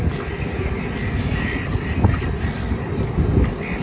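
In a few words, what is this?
wind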